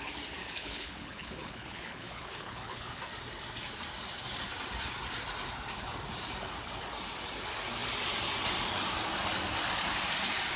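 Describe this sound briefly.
Heavy rain pouring down steadily, with water splashing and running off the roof edge.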